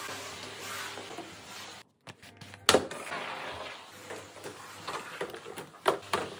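Liquid floor cleaner pouring and splashing onto a tiled floor. After a short break, a steam cleaner's floor nozzle swishes back and forth over the tile with a steady hiss and low hum, knocking sharply a few times.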